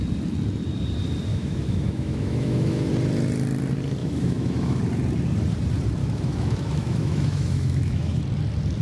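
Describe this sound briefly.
A steady stream of V-twin motorcycles, mostly Harley-Davidson touring bikes, rumbling past at parade pace.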